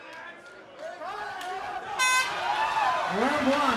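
A short horn blast about two seconds in, signalling the start of the round, with shouting voices from the crowd growing louder after it.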